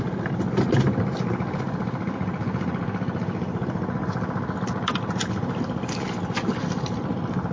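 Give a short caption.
Hands working at a bamboo prawn trap: scattered light clicks and knocks.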